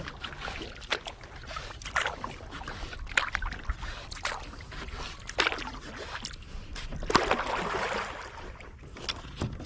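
Kayak paddle strokes: the blades dip and splash into the water about once a second over a steady wash of water, with one longer splashy stroke near the end.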